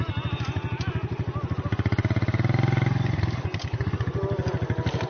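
Motorcycle engine running under way, a steady fast pulsing. It gets louder about one and a half seconds in and drops back a little before three and a half seconds in.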